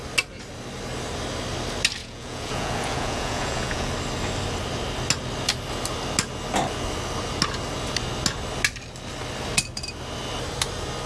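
Sharp, irregular metallic clicks and taps of hand tools working in a sheet-metal electrical disconnect box, over a steady background hum.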